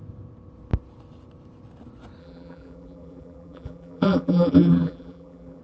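A woman's short closed-mouth hum of about three quick syllables, like 'mm-hm-mm', muffled by a mouthful of cornstarch, about four seconds in. A single sharp click comes about half a second in.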